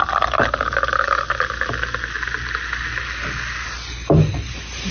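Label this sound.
pouring drink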